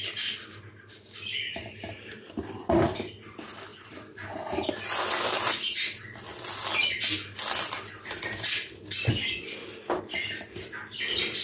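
Plastic cling film crinkling and rustling in irregular bursts as hands fold it over and smooth it down on a cake mould, with a sharp knock about two and a half seconds in.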